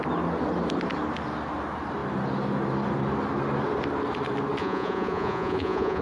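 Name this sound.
vehicle engine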